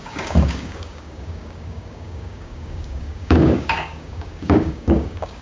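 Tassel loafers tapping and scuffing on a hard floor as the wearer shifts his feet: a few separate knocks, the loudest about three and a half seconds in, with a couple of lighter ones near the end.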